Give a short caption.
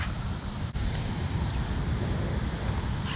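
Wind buffeting the microphone, a low rumble.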